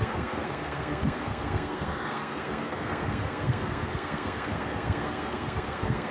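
Steady background noise with a faint hum, broken by a few soft low thumps.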